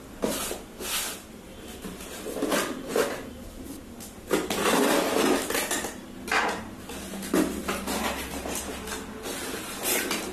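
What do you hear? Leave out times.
A small cardboard box being opened and handled by hand, with irregular scrapes, taps and rustles.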